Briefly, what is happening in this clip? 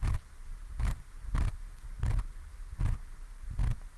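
ASMR ear-pick sounds on a binaural dummy-head mic.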